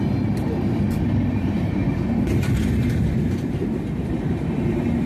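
Passenger train's LHB coaches rolling along the platform: a steady low rumble of wheels on rail, with a few sharp clicks and knocks, several together about two and a half seconds in.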